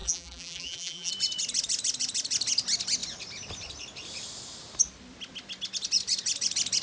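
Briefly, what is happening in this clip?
Olive-backed sunbird singing.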